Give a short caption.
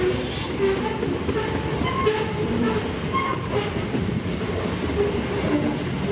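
Freight train wagons rolling past: a continuous rumble and rattle of steel wheels on the rails, with frequent short metallic squeaks and clanks.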